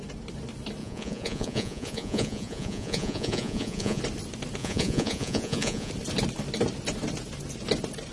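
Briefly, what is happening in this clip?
EMC Golf riding over a rough concrete lane: a steady low rumble of road and wind noise, with scattered knocks and rattles from the body and the newly fitted swing-arm suspension over bumps.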